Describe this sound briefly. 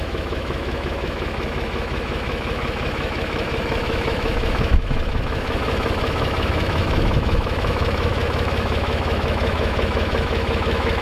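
Fendt Farmer 307 LSA tractor's four-cylinder diesel engine running steadily as the tractor drives slowly.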